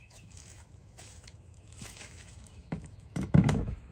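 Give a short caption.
Cordless drill boring into a hard plastic storage tote.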